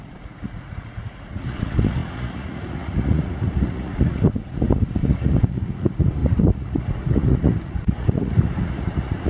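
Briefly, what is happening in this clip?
Wind buffeting the microphone outdoors, a gusty, uneven low rumble.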